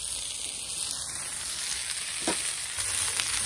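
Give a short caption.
Meat and vegetables sizzling steadily on a stainless steel griddle over a wood-burning camp stove, with metal tongs turning the meat.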